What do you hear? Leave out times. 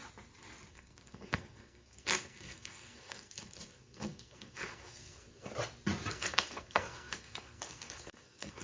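Cardboard shipping box being cut open and unpacked by hand: irregular crackling, rustling and tearing of plastic wrap, packing tape and cardboard flaps.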